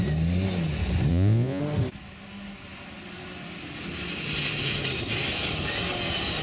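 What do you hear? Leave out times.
Rally car engines accelerating hard through the gears on a gravel stage. Each engine note climbs and breaks off at every upshift, several cars passing in turn.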